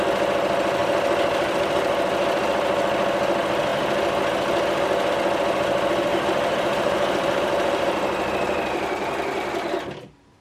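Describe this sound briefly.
Bernina 1230 sewing machine stitching decorative patterns at a steady speed.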